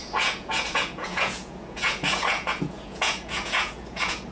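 Felt-tip marker writing on a sheet of paper: a run of short, faint scratchy strokes, roughly two or three a second, as letters are drawn.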